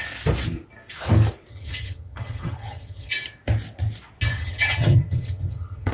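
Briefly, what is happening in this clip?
Hands kneading minced-meat mixture in a perforated stainless-steel pan: irregular wet squishing and slapping, with dull knocks of the meat against the metal pan.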